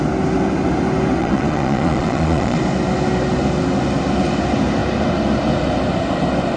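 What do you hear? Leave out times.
JCB 3DX Super backhoe loader diesel engines running steadily under working load.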